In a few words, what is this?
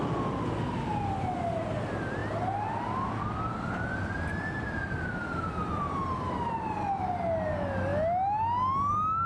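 siren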